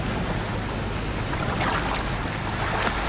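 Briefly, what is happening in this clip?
Small inflatable boat under way on open sea: a steady low motor hum under rushing, splashing water.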